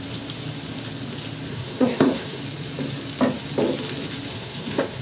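Chopped onion, garlic and green chillies sizzling steadily in hot mustard oil in a frying pan, with a spatula stirring them and knocking against the pan in about six short strokes in the second half.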